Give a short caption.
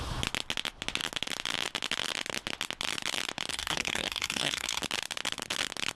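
Two Category 1 'Color Cascada' ground fountains firing.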